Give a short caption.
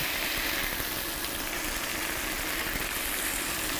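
Chicken pieces frying in hot oil and pan juices in a cast-iron skillet: a steady sizzle.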